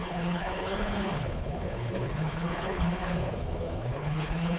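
Distant chainsaw running at high revs, its engine note sagging and climbing back twice.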